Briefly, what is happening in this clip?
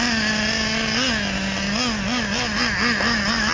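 Traxxas 3.3 nitro engine in an RC monster truck running while the truck is driven.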